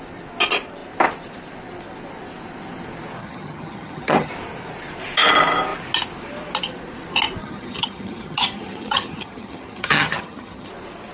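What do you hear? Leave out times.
A metal spoon scraping and clinking against a glass bowl as a wet mixture of chopped tomatoes, peppers, crumbled white cheese and spices is stirred. The clinks come irregularly.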